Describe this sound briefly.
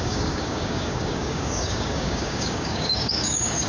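Outdoor ambience: small birds chirping in scattered flurries over a steady low rumble.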